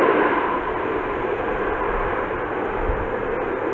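F-35 Lightning jet's engine roar heard from the ground, a steady rushing rumble that slowly fades as the aircraft flies on.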